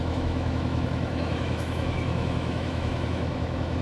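Vintage fire engine's engine running steadily with a low hum, driving the turntable ladder as it is slowly lowered.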